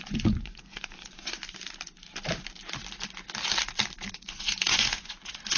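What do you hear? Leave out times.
Plastic packaging bag crinkling and rustling as it is handled and pulled from a cardboard box.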